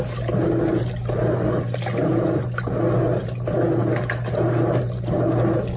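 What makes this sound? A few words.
washing machine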